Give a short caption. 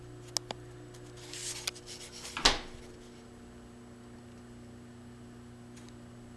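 Steady low hum of a household appliance, with scattered clicks and knocks of things being handled.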